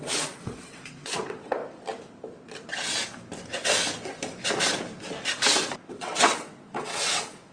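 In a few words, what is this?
food slicing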